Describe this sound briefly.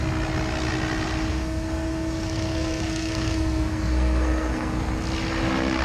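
Goblin 700 radio-controlled helicopter flying. A steady hum comes from its rotor and drive, with repeated rising and falling whooshes of the blades as it makes passes.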